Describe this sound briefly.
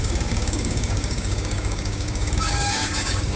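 New Holland 3630 tractor's three-cylinder diesel engine working hard to haul a heavily loaded sugar cane trailer through mud.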